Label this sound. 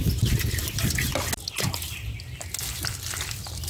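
wet mud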